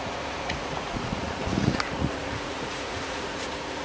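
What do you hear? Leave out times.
Concrete mixer truck running with a steady hum while wet concrete slides down its chute with a continuous rushing hiss.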